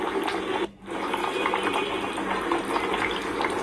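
Beef curry with whole garlic simmering in a pot on low heat, the thick gravy bubbling with many small pops over a steady hiss. The sound briefly drops out about half a second in.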